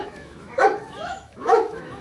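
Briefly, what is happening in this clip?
A litter of six-week-old Belgian Malinois puppies yapping and squealing over one another, many high voices at once.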